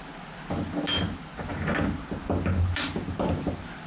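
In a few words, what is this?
hand tools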